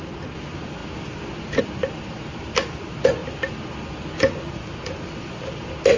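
Ilco brass pin-tumbler lock cylinder being picked with a hook pick under tension: scattered light metallic clicks as the pick works the pins and pins set, with two louder clicks close together near the end.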